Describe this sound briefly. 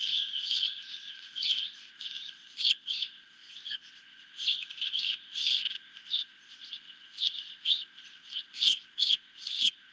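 Ospreys on the nest calling, a long string of short, sharp, high chirps repeated in quick succession.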